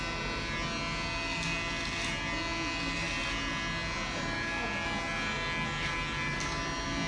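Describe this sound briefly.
Panasonic electric hair clipper running with a steady buzz as it trims hair at the side of the head over a comb.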